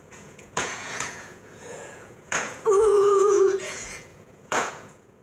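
A boy's drawn-out whine, held at a steady pitch for nearly a second midway through, in reaction to the burn of hot sauce. A few sharp clicks come before and after it.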